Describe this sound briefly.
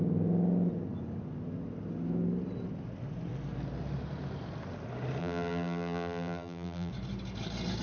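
Classic Mopar V8 cars rolling slowly past one after another, their exhausts running at low revs.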